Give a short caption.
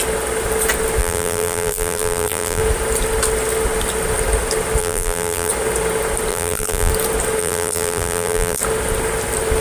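Close-up eating sounds: wet chewing, lip smacks and sharp mouth clicks as fried chicken wings are bitten and chewed, coming irregularly.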